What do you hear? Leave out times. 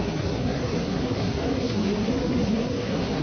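Steady low outdoor background rumble.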